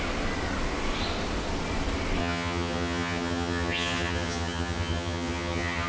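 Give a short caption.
Several wild birds calling and chirping over a steady background hiss.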